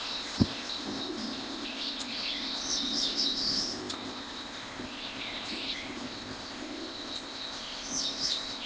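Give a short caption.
Eastern crowned warbler (Phylloscopus coronatus) singing.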